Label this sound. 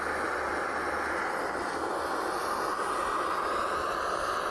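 blowtorch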